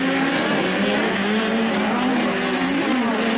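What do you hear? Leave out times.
Several 1600 cc autocross sprint buggies racing together on a dirt track, their engines revving up and down as they accelerate and back off, several engine notes overlapping throughout.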